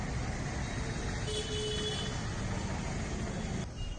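Street ambience: a steady low rumble of traffic with a short horn-like toot about a second in.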